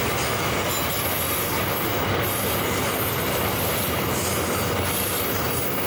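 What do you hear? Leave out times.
Container wagons of a long freight train rolling past, with a steady rumble and clatter of steel wheels on the rails.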